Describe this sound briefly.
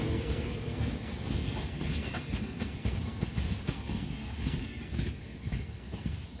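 Passenger coaches of an express train running past close at speed, the wheels clattering and clicking over the rail joints.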